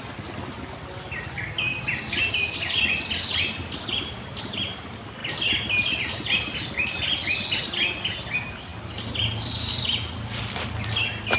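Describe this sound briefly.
Riverside birdsong.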